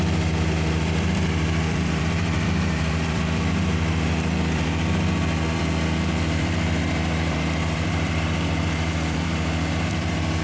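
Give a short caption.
Yanmar three-cylinder diesel engine of a 1999 John Deere 455 lawn mower running steadily.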